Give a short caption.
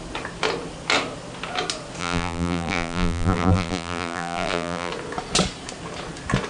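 Irregular clicks and knocks of plastic fittings and tubing being handled and screwed together while the water connector and its nut are fitted on a reverse-osmosis water purifier.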